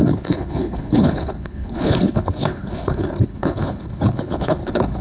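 Handling noise from plugging a sensor cable's plastic plug into the connector sockets of a small circuit board: a string of irregular short clicks and scrapes.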